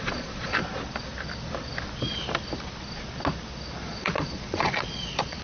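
Scattered plastic clicks and knocks from an air filter and its top cover being fitted back onto a chainsaw, with two sharper knocks about halfway through. Insects chirp steadily in the background.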